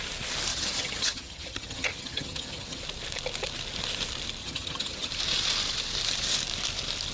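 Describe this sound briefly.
Small wood campfire burning, a steady hiss with scattered sharp crackles and pops.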